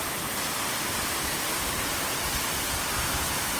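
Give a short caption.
Steady rush of water flowing over rocks in a clear mountain stream.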